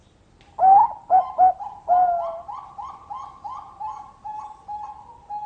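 A Bangkok-type zebra dove cooing. About half a second in come three short loud notes, then a longer note, then a run of about ten quick, evenly spaced coos that grow fainter.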